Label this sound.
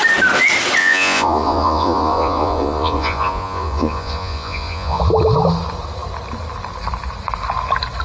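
bird; underwater ambience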